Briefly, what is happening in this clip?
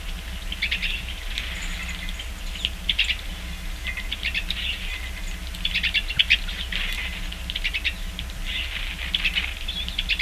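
Small birds feeding at seed and suet feeders: irregular runs of rapid, light clicking and pecking, with a few brief high chirps, over a steady low hum.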